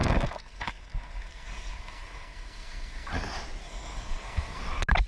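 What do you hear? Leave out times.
Surf water splashing and sloshing around a surfer in breaking whitewater.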